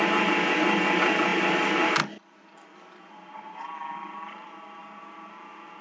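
Countertop blender motor running with a steady whir, cutting off abruptly about two seconds in; a faint steady hum remains.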